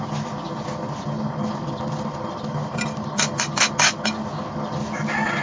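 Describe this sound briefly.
Hands scraping and crumbling dry sandy soil and small gravel.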